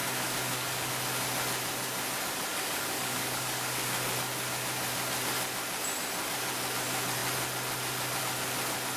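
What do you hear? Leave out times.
W+D 410i envelope converting machine running in production: a steady rushing machine noise with a constant low hum underneath.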